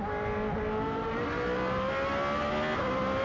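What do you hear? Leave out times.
Reynard K02 Formula 3000 car's Mugen V8 at full throttle, heard onboard.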